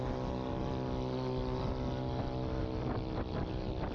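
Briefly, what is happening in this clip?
Small motorbike engine running at a steady speed while riding, with wind on the microphone.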